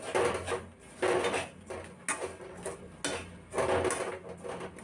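A metal spoon stirring peanuts through hot salt in a metal kadai, with rasping scrapes and a gritty rattle of nuts and salt grains against the pan, in strokes about once a second. The peanuts are being dry-roasted in salt.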